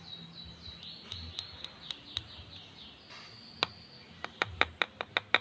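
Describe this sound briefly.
A small bird chirping in quick, repeated short falling notes.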